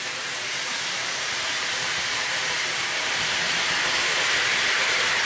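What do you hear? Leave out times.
O gauge model train (Williams B&O EMD GP9 locomotive pulling a few cars) running on three-rail track.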